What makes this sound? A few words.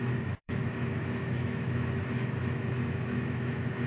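machine hum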